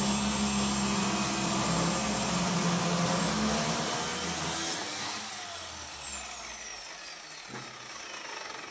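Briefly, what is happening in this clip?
Parkside PMTS 180 A1 1280 W metal cut-off saw, its 180 mm abrasive disc grinding through a 5 mm stainless steel flat bar: a steady high motor whine over harsh grinding.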